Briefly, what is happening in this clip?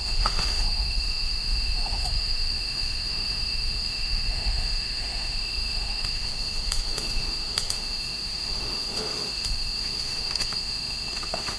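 Steady high-pitched drone of insects at two constant pitches, with scattered sharp clicks and light cuts as a knife works a thin bamboo stick.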